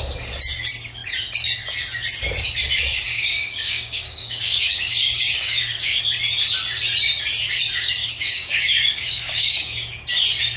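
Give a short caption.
Lovebirds chattering and squawking in a steady stream of rapid, high-pitched chirps, with only short pauses.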